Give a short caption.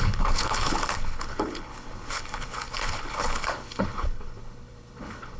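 Sport Kings trading-card boxes being handled on a tabletop: scattered taps, knocks and rustling as a box is picked up, slid and set down.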